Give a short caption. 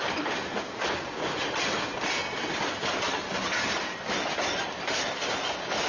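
Freight cars rolling past: steel wheels clattering and clicking over the rail joints as the last car, a steel open hopper, goes by.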